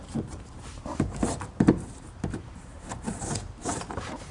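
A hand pressing and rubbing an aluminium-foil-backed sound-deadening mat onto a car's inner door panel: faint, irregular crinkles and light taps.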